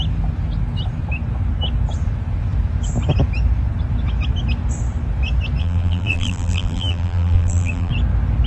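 Young chicks peeping: short, high calls scattered irregularly while they peck at feed, over a steady low rumble.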